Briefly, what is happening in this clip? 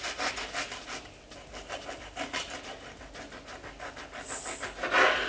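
A knife saws back and forth through a loaf of soft homemade white sandwich bread and its crust on a wooden cutting board, making a quick, rhythmic rasping.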